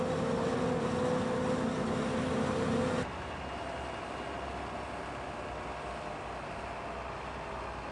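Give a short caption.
Heavy diesel farm machinery running steadily: a John Deere self-propelled forage harvester's engine and chopper drone at full work, with a steady hum.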